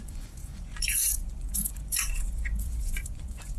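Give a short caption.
Close-miked chewing of a mouthful of spiced rice and fried egg eaten by hand, with many small wet mouth clicks and smacks scattered throughout.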